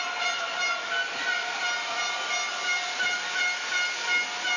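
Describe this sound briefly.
A long, steady horn-like tone held throughout, over a continuous hiss from stage spark fountains firing overhead.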